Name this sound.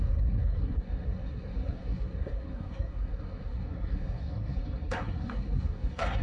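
boat hoist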